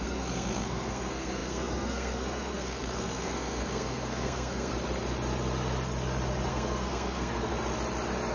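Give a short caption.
Mahindra 585 DI tractor's diesel engine running steadily under load as it hauls a fully loaded soil trolley.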